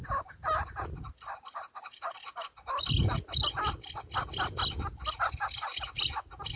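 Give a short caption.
Chukar partridge calling.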